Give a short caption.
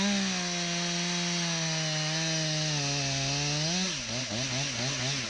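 Two-stroke chainsaw running mostly at idle with a few sharp knocks.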